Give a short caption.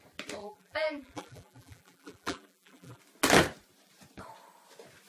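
A cardboard shipping box being opened by hand: scattered taps, scrapes and rustles of cardboard.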